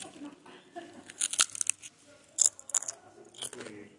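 Crisp, irregular crackling and rustling from cloth being handled close by, in two clusters about a second and a half and about three seconds in.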